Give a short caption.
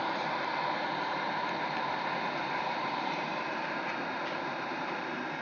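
Gas heating boiler running with a steady mechanical rush.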